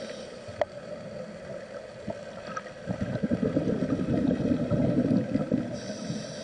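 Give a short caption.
Scuba breathing heard underwater through the camera housing.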